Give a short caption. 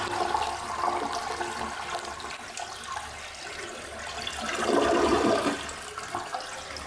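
A 1987 INAX (LIXIL) siphon-jet toilet flushing from a flush valve.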